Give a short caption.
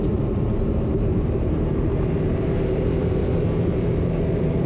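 Vehicle engine and road noise heard from inside the cab while driving on a dirt road: a steady hum whose pitch steps up and down a few times as the engine speed changes.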